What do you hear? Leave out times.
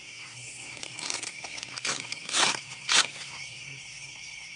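Steady night chorus of crickets, with scattered clicks, light knocks and scrapes as a folding metal Firebox stove is handled and unfolded on the ground.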